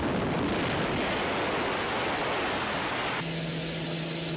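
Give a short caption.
Loud wind noise rushing over the microphone of a skydiver in freefall.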